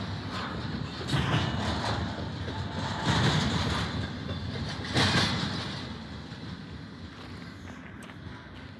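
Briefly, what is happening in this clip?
Double-stack intermodal container train of well cars rolling past at close range.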